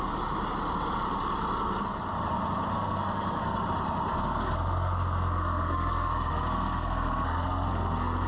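Oliver tractor's engine running steadily; about four seconds in it becomes louder and deeper with a strong low hum.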